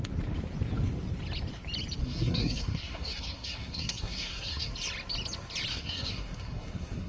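Birds chirping in a rapid string of high calls, starting about one and a half seconds in and stopping about a second before the end, over a low rumble of wind on the microphone.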